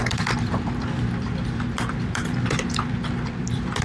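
Typing on a computer keyboard: a quick run of keystrokes, then single key presses about a third of a second apart, and another quick run near the end.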